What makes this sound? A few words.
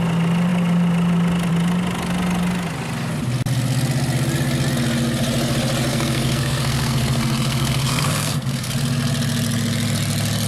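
truck engine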